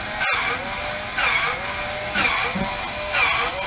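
Battery-powered grease gun running, its motor whine dipping and swelling about once a second with each pump stroke as it forces grease through the zerk fitting into a new driveshaft U-joint.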